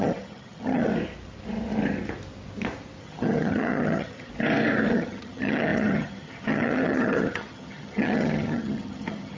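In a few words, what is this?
dog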